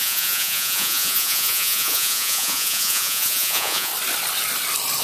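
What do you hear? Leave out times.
Bathtub tap running steadily, water splashing into the tub.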